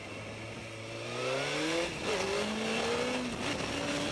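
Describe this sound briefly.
Suzuki GSX-R 1000 K4's inline-four engine and wind rush heard onboard.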